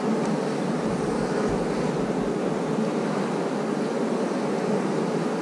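Steady hum of a honeybee colony in an opened nucleus hive as a frame of bees is lifted out. The colony is calm.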